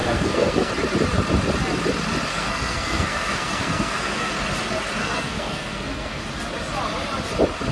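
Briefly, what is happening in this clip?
A fire engine's diesel engine running at idle, a steady low rumble, under indistinct voices of people around it.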